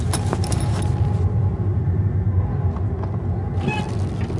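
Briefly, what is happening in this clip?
Light metallic clicking and rattling from a jointed scrap-metal figure moving, over a low steady hum.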